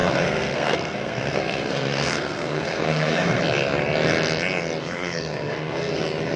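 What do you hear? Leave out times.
A pack of motocross motorcycles racing round a dirt track. Their many engines overlap, each rising and falling in pitch as the riders rev and shift.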